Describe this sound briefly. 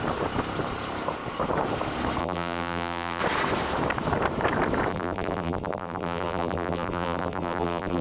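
Motorcycle engine running steadily as the bike climbs a hill road, with wind buffeting the microphone in uneven gusts.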